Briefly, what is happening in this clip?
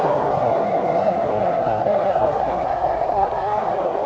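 An eerie droning soundtrack loop: a wavering, wind-like tone that swells and dips slowly.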